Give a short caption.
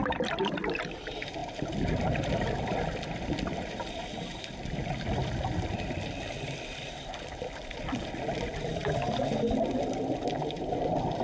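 Underwater sound on a diving camera: a continuous muffled rush of water with scuba regulator exhaust bubbles bubbling up in bursts.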